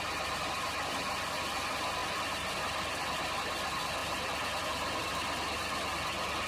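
Fiat 480 tractor's diesel engine running steadily under load, driving a tubewell pump by belt from its pulley, with water gushing from a 6-inch delivery pipe and splashing into a concrete tank.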